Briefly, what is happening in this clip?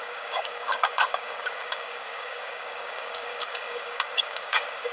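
Scattered light metal clicks and taps of a wrench tightening the wire terminal nuts on an electric motorbike's motor controller, coming irregularly with a few louder clicks.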